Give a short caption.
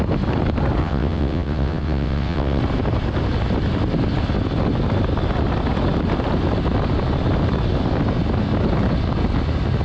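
Steady heavy wind noise buffeting the microphone of a moving motorcycle, with the motorcycle's engine running underneath.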